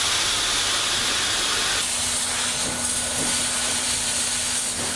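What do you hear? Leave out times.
Oxy-fuel cutting torch cutting through a steel pipe wall.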